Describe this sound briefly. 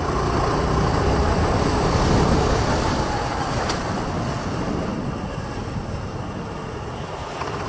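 Sodi rental go-kart engine running hard, heard from on board with wind and track noise. Its note falls and climbs back a few times as the kart slows for corners and speeds up again.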